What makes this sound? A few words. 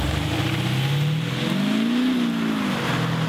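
car engine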